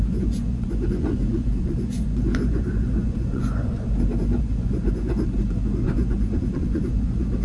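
Gel ink rollerball pen writing cursive on spiral-notebook paper: faint, soft scratching of the pen strokes over a steady low hum.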